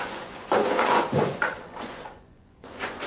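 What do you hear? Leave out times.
Rustling, knocking and clatter of things being handled and moved about on a desk.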